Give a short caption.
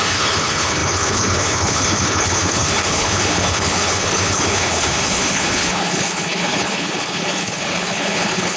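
Lathe running with a 3 mm drill bit in the chuck, boring a pilot hole 15 mm deep into a steel bearing pin held on a vertical milling slide. It makes a steady mechanical whir.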